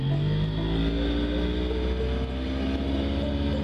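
70 hp Evinrude outboard motor accelerating hard: its pitch climbs quickly over about the first second, then holds nearly steady at speed. This is a test run at speed to check that the fuel pump, its screw just tightened, keeps the motor supplied with fuel.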